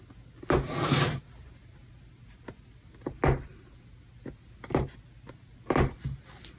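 Punch needle stabbing through fabric stretched taut on a frame: a string of sharp, unevenly spaced taps, with two longer scratchy rubs of thread and cloth about half a second in and near the end.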